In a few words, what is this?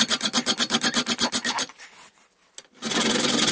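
metal file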